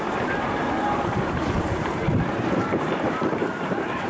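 Wind buffeting the camera microphone in gusts, strongest between about one and two and a half seconds in, over the chatter of a stadium crowd.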